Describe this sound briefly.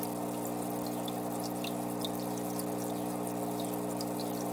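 Aquarium water dripping and trickling with many small ticks and splashes.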